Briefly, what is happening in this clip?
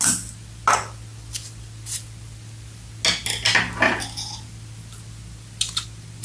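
Small plastic tube handled with a few sharp plastic clicks.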